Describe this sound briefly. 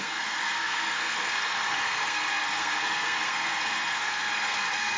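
Metal lathe running at about 800 rpm and taking a turning pass with a carbide insert at a faster feed rate: a steady, even high-pitched whirr and hiss with a few steady tones in it.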